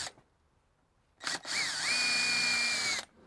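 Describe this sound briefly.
Power drill boring pilot holes through a wooden tom drum shell with light pressure, the cutter left to do the cutting.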